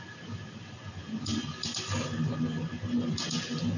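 A few faint computer mouse clicks: three quick clicks about one and a half seconds in, then two more near the end, as the presentation slides are advanced.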